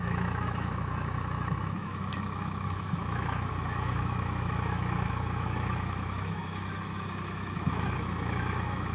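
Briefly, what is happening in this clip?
Swaraj 744 FE tractor's three-cylinder diesel engine running steadily under load while pulling an 11-tyne cultivator through dry soil.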